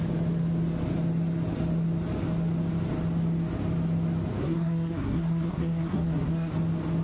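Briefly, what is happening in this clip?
Engine running at a steady, constant speed: a loud, unbroken drone that holds one pitch, with the rush of motion noise beneath it.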